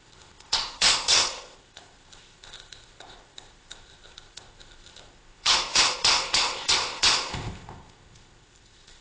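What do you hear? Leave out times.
Hammer blows struck repeatedly.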